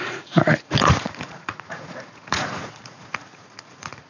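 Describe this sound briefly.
Half-face respirator being handled and pulled on: scattered rustles and clicks of its rubber straps and plastic cartridges.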